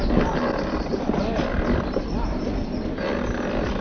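Mountain bike rolling along a dirt forest singletrack: a steady rumble of tyres, drivetrain and wind buffeting the handlebar-mounted camera's microphone.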